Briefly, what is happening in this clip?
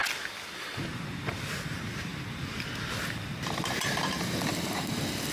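A few small clicks and the scrape of a match being struck.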